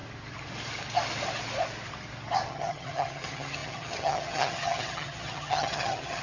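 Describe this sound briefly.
A dog barking repeatedly, short barks in quick clusters of two or three, over a steady low hum.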